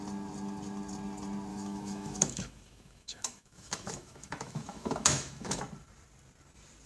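Bread maker's kneading motor humming steadily, cut off with a click about two and a half seconds in. A few sharp clicks and knocks follow.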